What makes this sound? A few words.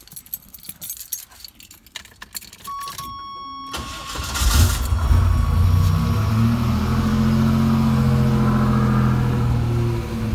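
car engine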